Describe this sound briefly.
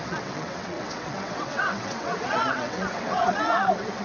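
Scattered distant shouts and calls from football players and spectators across the pitch, over a steady hiss.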